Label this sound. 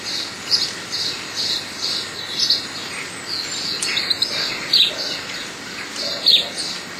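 bird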